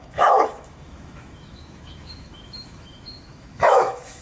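A Staffordshire-type dog barking: two quick barks at the start, then a single bark about three and a half seconds in.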